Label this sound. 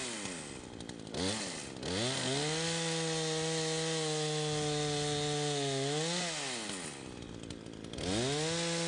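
chainsaw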